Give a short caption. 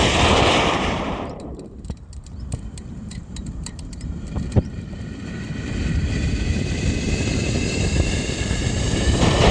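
Pressure cooker with a lit anar fountain firework burning inside.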